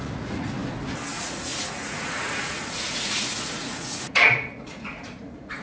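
Water spraying from a shower hose into a bathtub, hissing louder from about a second in and stopping about four seconds in with a sharp click. A few softer knocks follow as the chrome pop-up drain plug is pressed shut.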